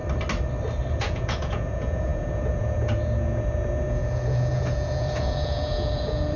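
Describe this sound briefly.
Locomotive cab noise while running light at low speed.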